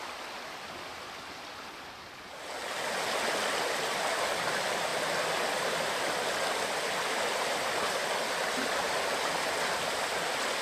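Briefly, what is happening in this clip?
Water running steadily in a stream.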